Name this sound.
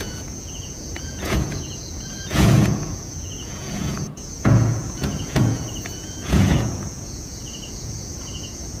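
cordless drill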